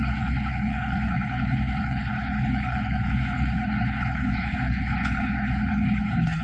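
Wheel loader's diesel engine running steadily, heard from inside the cab. Near the end its note drops a little.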